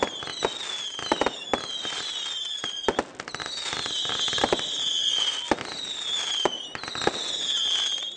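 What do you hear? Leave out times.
Fireworks display firing a rapid, continuous barrage of bangs and crackles, laced with many whistles that fall in pitch.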